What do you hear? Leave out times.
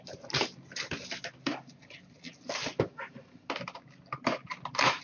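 An Upper Deck Premier hockey card box being opened by hand: irregular rips, crinkles and clicks of cardboard and wrapping, with the metal collector's tin from inside it being handled.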